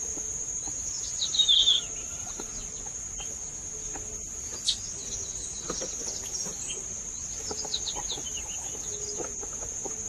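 Steady high-pitched insect drone with scattered bird chirps; a louder burst of bird calls comes about a second in, more calls near the end, and a single sharp click about halfway through.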